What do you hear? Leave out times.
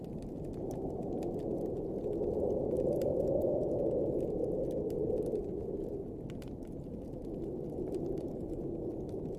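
Wood fire crackling in a fireplace.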